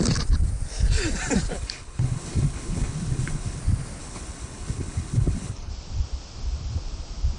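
Wind buffeting a camera microphone on an exposed mountaintop: an irregular low rumble, with a loud knock from the camera being handled right at the start.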